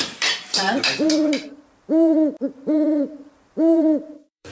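Owl-like hooting: about five short hoots, each held at one even pitch, with brief gaps between them. Table clatter of dishes and cutlery comes before the first hoot.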